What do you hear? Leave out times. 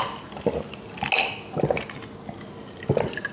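A person drinking zero cola from a glass: a few short, separate swallowing and liquid sounds.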